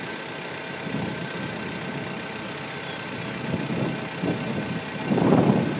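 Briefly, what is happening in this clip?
1999 Honda Civic's 1.6-litre four-cylinder engine idling steadily, heard from over the open engine bay.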